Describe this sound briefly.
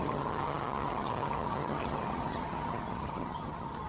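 Outdoor ambience on a walk: a vehicle passing.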